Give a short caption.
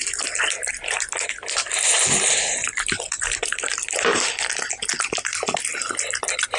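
Two cats eating wet cat food from plates: a continuous stream of close, irregular wet chewing, licking and lip-smacking clicks.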